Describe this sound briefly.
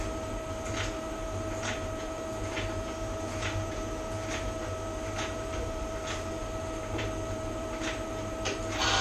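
Doosan Lynx LMS220 CNC lathe running.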